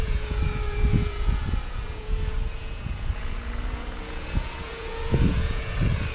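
Distant radio-controlled model helicopter flying aerobatic manoeuvres: a thin whine from its rotor and motor that drifts up and down in pitch. Gusts of wind buffet the microphone throughout.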